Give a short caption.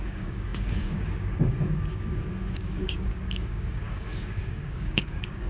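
Steady low rumble of a GWR Class 800 train on the move, heard from inside by the doors, with a few sharp clicks and rattles.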